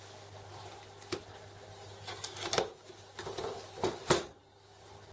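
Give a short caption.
Cardboard box being handled and set down on a worktop: a few scattered knocks and scuffs.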